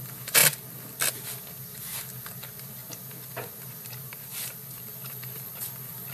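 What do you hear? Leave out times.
A dog gnawing on a plastic bottle: scattered small crackles and clicks of the plastic.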